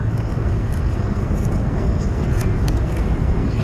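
Steady low rumble of outdoor background noise with a constant low hum, like nearby road traffic, and a few faint short ticks.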